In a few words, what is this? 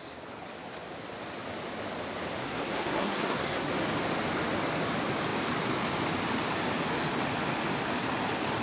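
river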